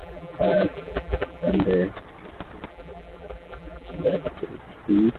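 Five short, low pitched vocal calls, each a fraction of a second long, spread unevenly about a second apart.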